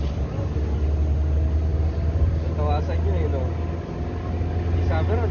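Motor vehicle engine running steadily while driving along a road, heard from inside the vehicle as a low, constant drone. Voices speak briefly about halfway through and again near the end.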